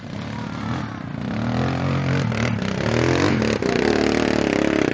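Trail dirt bike engine revving hard under load as it climbs a steep dirt hill. It gets louder as the bike comes up close, about four seconds in.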